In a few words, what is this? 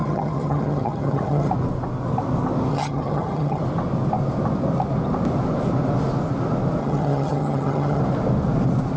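bus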